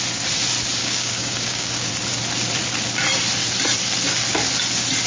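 Steamed rice cake cubes and shrimp sizzling in hot oil in a cast-iron skillet while they are stirred and turned with a spatula. A few sharp scrapes of the spatula against the pan come about three to four and a half seconds in.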